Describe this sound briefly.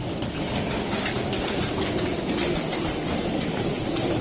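A wheeled suitcase rolling over stone paving, its wheels rumbling and clattering over the joints between the slabs, mixed with footsteps.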